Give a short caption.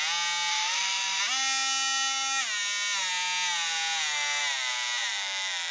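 Aldi Workzone 12V cordless oscillating multi-tool switched on after a few clicks and running unloaded with a loud buzz.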